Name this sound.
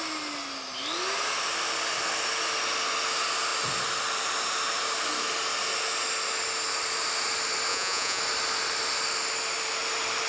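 die grinder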